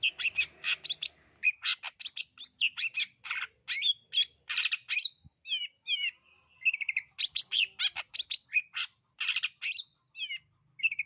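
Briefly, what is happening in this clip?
Long-tailed shrike (cendet) singing.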